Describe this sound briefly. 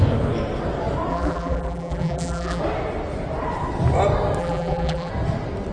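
A basketball bouncing a few times on a wooden gym floor, dull irregular thuds echoing in a large hall, with distant voices of players and spectators.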